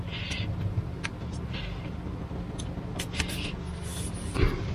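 Hands handling and smoothing a thin sheet of Depron foam on a table: a few short faint rustles and light clicks, the loudest a brief rustle near the end, over a low steady hum.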